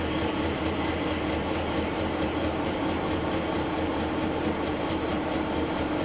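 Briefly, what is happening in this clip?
1942 Brown & Sharpe No. 2 milling machine running in horizontal mode, its spindle and gear drive giving a steady hum and drone.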